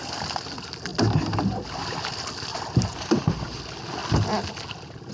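A fisherman pounding the water with a pole from a boat: about six heavy, irregularly spaced thumps and splashes, done to scare sapsap (ponyfish) into a gill net.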